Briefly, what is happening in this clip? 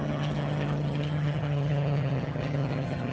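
Rolls-Royce Merlin piston engine of a Supermarine Spitfire Mk Vb flying a display pass, a steady propeller drone that falls slowly in pitch as it goes by.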